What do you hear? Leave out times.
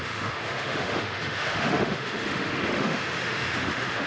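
KTM Adventure 250's single-cylinder engine running steadily while under way on a dirt trail, mixed with wind noise on the microphone.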